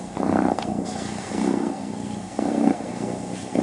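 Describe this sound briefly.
Tabby-and-white kitten purring loudly while being petted.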